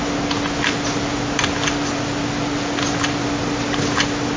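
A handful of faint, irregular clicks at a computer over a steady low electrical hum and background hiss.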